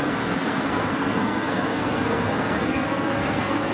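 Large Cat 6015B hydraulic mining excavator's diesel engine running steadily as the machine dumps a bucket load of sand into a haul truck.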